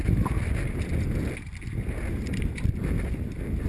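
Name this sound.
mountain bike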